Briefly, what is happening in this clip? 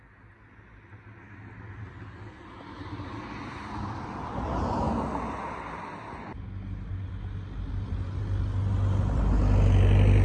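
Motor vehicle traffic.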